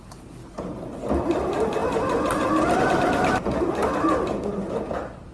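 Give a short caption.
Computerized sewing machine stitching through several layers of a tote bag. The motor whines in two runs.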